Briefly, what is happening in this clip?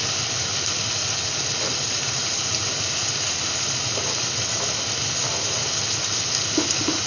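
Split chickpea fritters frying in hot oil in a pan: a steady sizzle with a few faint clicks scattered through it.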